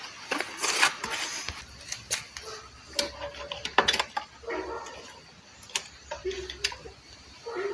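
Plastic fuel bottles and caps being handled while two-stroke petrol mix is measured and poured: a sharp knock just after the start, then scattered clicks and taps.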